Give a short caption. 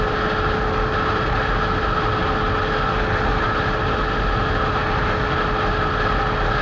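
Kawasaki Z800's inline-four engine running at a steady cruise, with wind rushing over the microphone.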